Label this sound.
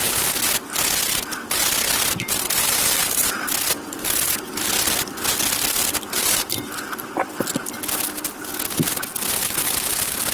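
toothbrush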